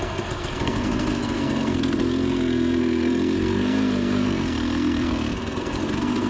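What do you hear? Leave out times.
A Husqvarna 300 TE's single-cylinder two-stroke dirt bike engine, ridden with the throttle working, its revs continually rising and falling, with several sharp swoops in pitch.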